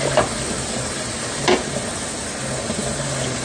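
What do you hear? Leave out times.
A small hand tool raking and digging through wet aquarium gravel in a glass tank, over a steady hiss. Three sharp clicks as the tool knocks against the glass.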